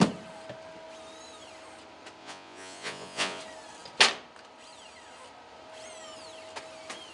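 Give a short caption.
Atlas humanoid robot running with a steady, high whine from its hydraulic power unit, broken by several sharp knocks and clanks as its feet step and its hands grip and set down a cardboard box.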